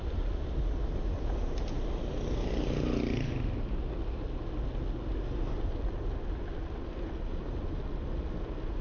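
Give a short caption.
Wind rushing over an action camera's microphone on a moving bicycle.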